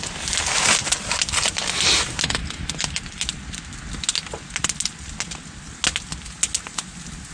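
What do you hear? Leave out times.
Wood campfire of small sticks crackling and popping, with frequent sharp irregular snaps over a low steady rumble of the flames.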